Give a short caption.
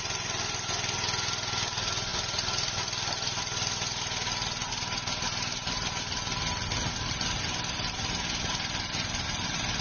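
Mini power weeder (small rotary tiller) with its small petrol engine running steadily under load as the tines churn wet paddy-field mud.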